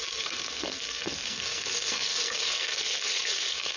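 Sliced onions sizzling loudly in hot oil with whole spices in an aluminium pressure cooker. They are being stirred with a perforated metal ladle that clicks and scrapes against the pot now and then.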